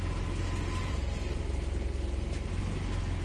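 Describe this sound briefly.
Engine and road noise from inside a moving vehicle: a steady low rumble at an even level.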